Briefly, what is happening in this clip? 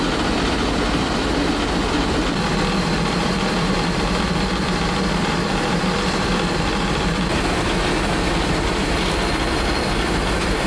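Steady in-flight cabin noise of an Airbus A380: a constant low rumble and rush of air and engines, heard inside the aircraft lavatory.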